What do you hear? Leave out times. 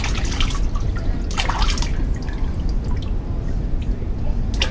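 Water splashing and dripping in a steel basin as hands scoop and rub water through a small dog's wet fur during a bath, in a few short splashes over a steady low rumble.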